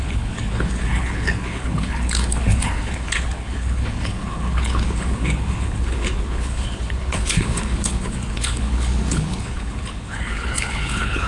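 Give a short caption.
Close-miked chewing and mouth sounds of a person finishing kimbap: scattered soft wet clicks and lip smacks over a low steady hum.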